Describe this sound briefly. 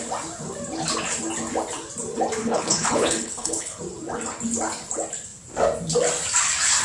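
Water sloshing and gurgling in irregular surges, with air bubbling up as a person counts under water.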